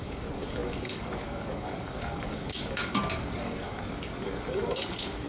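Metal kitchen tongs clicking against a stainless steel colander as cooked glass noodles are lifted. There is a single click, then three quick clicks about two and a half seconds in, and a few more near the end.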